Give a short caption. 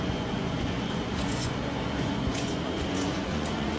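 Steady low machinery drone in a commercial kitchen, with a few light clicks.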